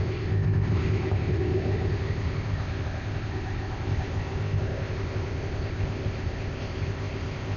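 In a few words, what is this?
motorcycle engine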